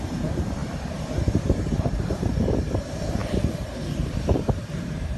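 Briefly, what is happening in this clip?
Saab Gripen E fighter's GE F414 turbofan running as the jet rolls along the runway: a loud, uneven low rumble with a faint steady whine above it.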